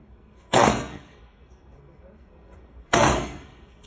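.22LR handgun fired twice, about two and a half seconds apart, each shot a sharp crack that dies away in the reverberation of an indoor range.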